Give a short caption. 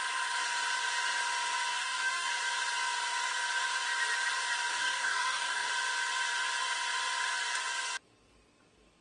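Benchtop oscillating spindle sander running with a steady hum and whine, used to sand cigar-rest grooves into the rim of a log ashtray.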